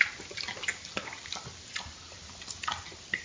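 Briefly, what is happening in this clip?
A minipig chewing pineapple chunks, quietly, with faint irregular clicks of its mouth.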